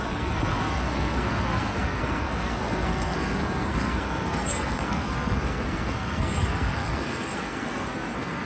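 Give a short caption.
Steady road traffic noise of a city street, with cars passing.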